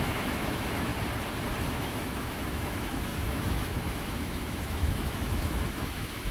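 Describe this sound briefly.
Heavy rain pouring steadily during a thunderstorm, with low rumbles of thunder swelling now and then.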